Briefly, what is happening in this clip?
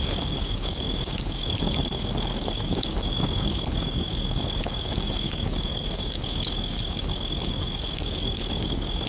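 Wood campfire crackling, with scattered sharp pops throughout, over the steady high trill of crickets.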